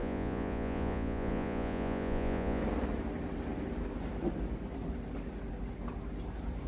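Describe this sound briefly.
A steady watery hiss, like splashing or rain, over a faint steady hum.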